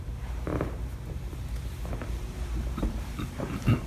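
Grappling on a foam mat: gi cloth scuffing and bodies shifting, with a few short knocks and a louder thump near the end, over a low steady room hum.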